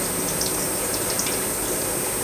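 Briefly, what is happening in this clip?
Steady hiss of room noise with a low hum and a few faint scattered ticks.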